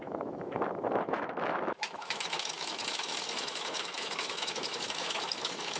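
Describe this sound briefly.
Electric anchor windlass running, the chain rattling steadily over the gypsy.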